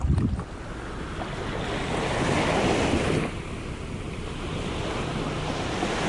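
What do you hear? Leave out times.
Shallow seawater lapping and trickling over a sandy bottom, with small splashes.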